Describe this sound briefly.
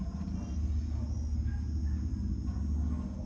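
Crickets chirping in a steady, evenly pulsed high trill over a low rumble.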